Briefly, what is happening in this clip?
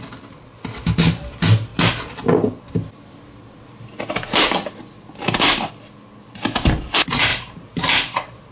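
Kitchen knife cutting raw pumpkin into cubes on a plastic cutting board: irregular clicks and taps as the blade strikes the board, with the crunch of the firm flesh being cut.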